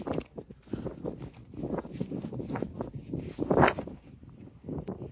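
Footsteps on packed sand with handling noise from a handheld camera, as an irregular series of soft steps and rustles; one louder brief sound comes just before four seconds in.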